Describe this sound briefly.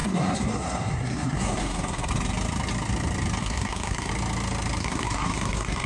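Farm tractor engine running steadily while its front loader bucket works against a scrap walk-in cooler, with a few sharp metal bangs and crunches.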